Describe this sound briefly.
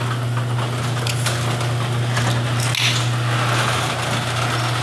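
Electric garage door opener running with a steady low hum as a sectional garage door rolls up, with scattered clicks and rattles from the door panels and rollers.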